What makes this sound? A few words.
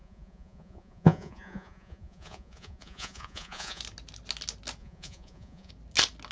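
card pack wrapper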